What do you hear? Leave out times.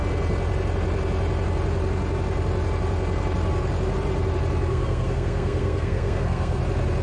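Zetor 4011 tractor's four-cylinder diesel engine running steadily at an even speed, a low drone that holds its level throughout.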